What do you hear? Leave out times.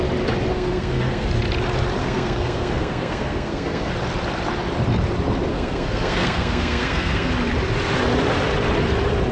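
Water rushing and splashing past the hulls of a Hobie 16 catamaran under sail, with wind buffeting the microphone.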